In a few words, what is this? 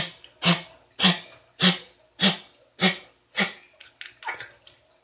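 dog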